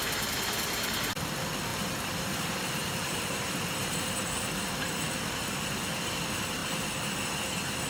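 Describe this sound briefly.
Glass-bottle juice filling line machinery running: a steady, dense mechanical noise from the bottle conveyor and labelling machine.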